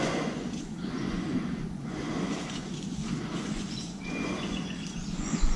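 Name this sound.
footsteps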